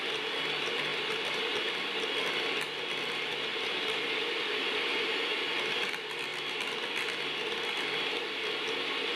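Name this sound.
hand mixer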